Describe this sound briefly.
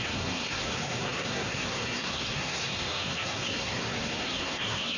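Birds chirping: scattered short, high, falling chirps, in small clusters, over a steady background hiss.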